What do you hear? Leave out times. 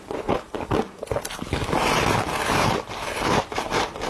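Refrozen freezer frost being bitten and chewed.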